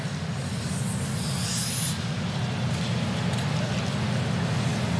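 Arena crowd applauding after a skating performance, heard as a steady din that swells slightly.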